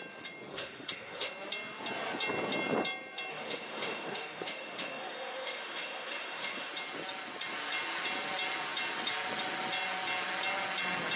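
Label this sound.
crossing bell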